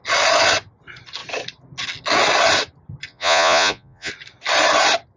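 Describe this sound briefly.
Round file rasping across a chainsaw chain's cutter teeth during hand sharpening.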